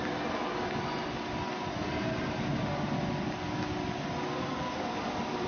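Steady machinery hum in a winery tank hall: a constant rumbling noise with a few faint steady tones running through it.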